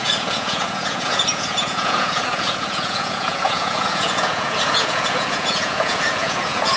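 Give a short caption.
A small engine running steadily, with a constant drone and hiss and scattered faint ticks over it.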